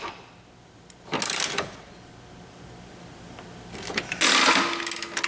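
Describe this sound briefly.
A hand ratchet wrench clicking in repeated short bursts as bolts are run in and tightened, with some metal tool clatter.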